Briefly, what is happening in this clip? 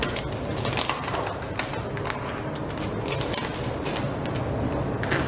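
Small plastic zip bags of diamond-painting drills and the canvas's clear plastic cover film crinkling and rustling as hands move and press them, in a string of short, irregular crackles.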